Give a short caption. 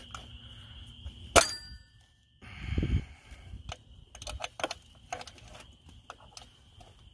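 Serpentine belt being worked by hand onto the pulleys and a new belt tensioner: scattered clicks and light knocks of rubber and metal.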